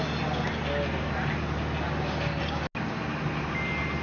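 Steady background din: a low motor-like hum under indistinct chatter of people, cutting out for an instant about three seconds in.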